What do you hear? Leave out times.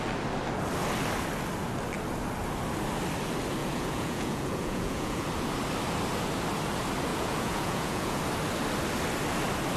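Sea surf breaking and washing around the legs in the shallows, a steady rushing wash with a few louder surges.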